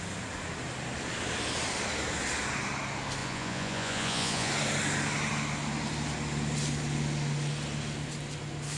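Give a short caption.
Street traffic: cars passing one after another over a steady low engine hum, the sound swelling and fading with each pass.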